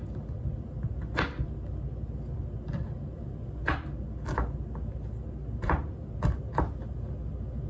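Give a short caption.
A cleaver chopping pineapple pieces on a plastic cutting board.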